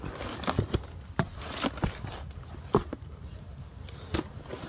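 Footsteps of a hiker climbing a mountain trail: irregular knocks and scuffs of feet on the ground, roughly one to three a second.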